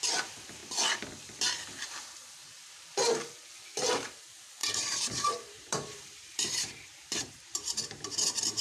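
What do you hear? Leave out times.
Slotted metal spatula stirring and scraping grated-carrot halwa (gajrela) around a metal pot over a low flame, with a faint sizzle underneath. The halwa is cooked down nearly dry, at the last stage of cooking.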